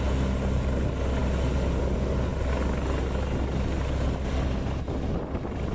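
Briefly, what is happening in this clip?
Airbus EC175 helicopter running on the ground with its rotors turning, a loud, steady beat of rotor and turbine.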